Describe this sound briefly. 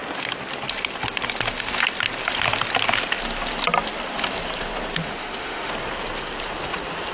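Rain pattering on a sailboat's cockpit, with many sharp, irregular drop hits close to the microphone over a steady hiss of wind and rain.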